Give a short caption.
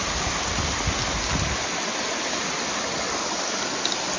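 Rocky mountain creek flowing over boulders in small cascades: a steady rushing of water.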